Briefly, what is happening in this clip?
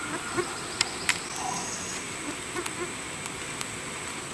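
Summer woodland insects keeping up a steady, high-pitched drone, with buzzing close by. A few sharp clicks stand out.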